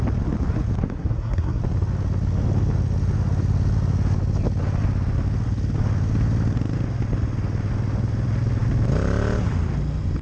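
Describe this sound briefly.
Yamaha MT-07 Tracer's 689 cc parallel-twin engine running at low speed, mixed with heavy wind noise on the microphone.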